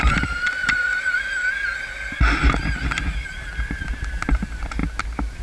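Steady high electric motor whine, rising slightly in pitch and fading near the end, over a low wind rumble on the microphone. A sharp knock about two seconds in.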